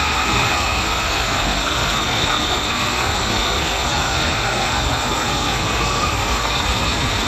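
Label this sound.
heat gun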